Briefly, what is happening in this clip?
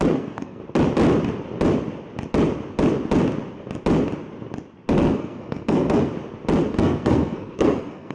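Multi-shot consumer fireworks cake (brocade crown with silver strobe) firing a rapid series of shots.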